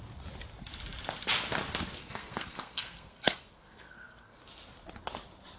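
Airsoft guns firing in sharp, irregular snaps over rustling noise, the loudest single crack about three and a half seconds in.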